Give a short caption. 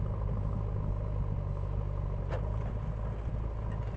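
JCB 3DX backhoe loader's diesel engine running steadily while it digs and loads soil, its pitch stepping up and down with the load.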